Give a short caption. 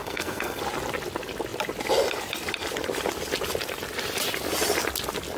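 Fish curry bubbling in a metal pot while a ladle stirs it, scraping and knocking against the pot.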